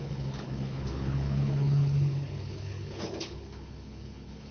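A motor engine running, growing louder to about two seconds in and then fading away. A few sharp clicks and knocks come from the plastic CRT TV back cover being lifted off and handled.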